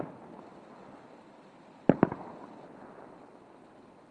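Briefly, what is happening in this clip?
Fireworks bursting in the sky.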